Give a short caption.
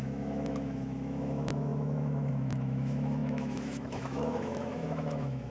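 The Toyota FJ Cruiser's supercharged 4.0-litre V6, heard from inside the cab, working under load up a steep rock climb.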